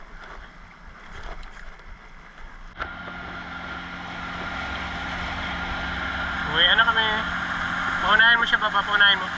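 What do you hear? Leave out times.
Yamaha outboard motor running steadily as the boat travels under way, with water rushing past the hull.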